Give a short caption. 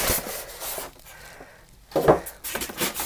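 Polystyrene foam packing scraping and rubbing as the foam top is pulled off a boxed sewing machine.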